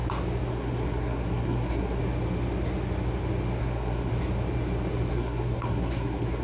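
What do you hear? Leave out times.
Hot oil bubbling and sizzling as potato fries deep-fry in a pan, over a steady low mechanical hum.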